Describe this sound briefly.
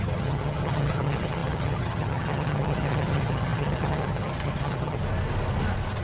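Steady low rumble of a vehicle driving along an unpaved dirt road: engine and tyre noise heard from inside the vehicle.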